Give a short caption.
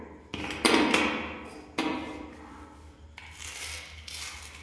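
Hard plastic toy fruit pieces being handled, pressed together and pulled apart.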